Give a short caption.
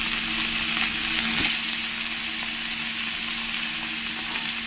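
Pieces of tilapia frying in hot oil in a kadai: a steady sizzle with a couple of small pops, over a low steady hum.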